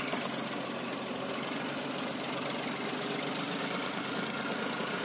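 John Deere 5045D tractor's three-cylinder diesel engine running steadily while pulling a fully loaded trolley of mud.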